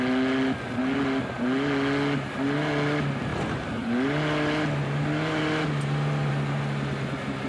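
Off-road vehicle engine under hard acceleration, its pitch climbing and then dropping back at each gear change, about six times in a row.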